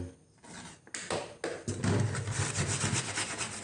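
A stiff-bristled brush scrubbing a wet, soapy amplifier circuit board to wash off corrosion: fast, rough scratching that starts about two seconds in, after a short pause broken by a couple of knocks.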